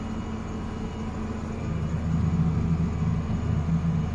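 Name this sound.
tractor engine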